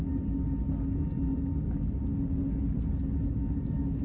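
Airliner's engines and the rumble of its wheels on the runway, heard inside the cabin as the plane rolls fast for takeoff: a loud, steady low rumble with a constant hum.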